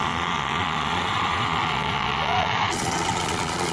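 Small engine-driven water pump on the back of a water tanker truck, running steadily. It is taken to be pumping water from the tank to a hose. Its sound shifts noticeably about three seconds in.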